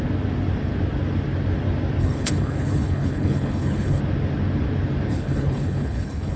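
A vehicle engine idling with a steady low hum, and a single sharp click about two seconds in.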